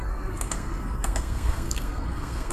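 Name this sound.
computer mouse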